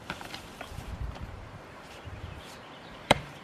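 A splitting axe strikes a green birch firewood round once, sharply, about three seconds in, with lighter knocks before it. The axe bites into the green wood and stays stuck rather than splitting it through.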